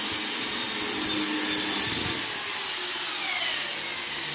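Electric drill running, boring the screw holes for an accordion door's fittings. Its high motor whine holds steady, then slowly drops in pitch from about halfway through.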